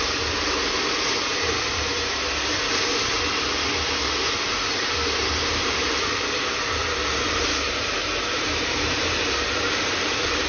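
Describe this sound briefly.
Hand-held electric hair dryer running steadily, a continuous rush of air as it blows a child's short hair over a round brush.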